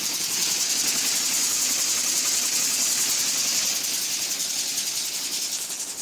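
Nut chopping machine running steadily: its rolling knives, vibrating feeder and sieves keep up a loud, even rattling hiss of chopped nut pieces on sheet steel. It gets slightly quieter about five and a half seconds in.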